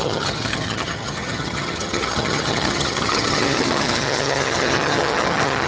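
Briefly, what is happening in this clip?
Clockwork motor of a Märklin 'Storchenbein' 0 gauge tinplate locomotive whirring as it is let go and runs, its wheels and the trailing wagons rattling on the tinplate track.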